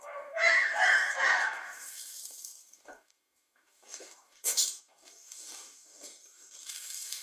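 A breath blown hard over a handful of dry beans held in cupped hands to clear away the chaff. About four and a half seconds in there is a sharp click, then the crinkling of a plastic sheet being handled and folded.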